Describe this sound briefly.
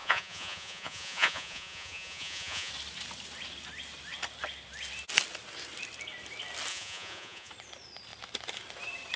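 Saplings being cut and trimmed with a fixed-blade knife: a run of sharp cracks and snaps of small branches.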